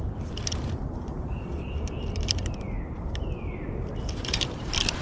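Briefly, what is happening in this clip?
Scattered clicks and rustling handling noises over a steady low rumble.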